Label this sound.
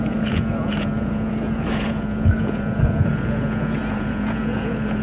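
ambience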